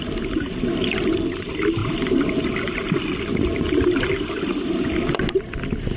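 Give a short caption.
Muffled underwater sound picked up by a submerged camera.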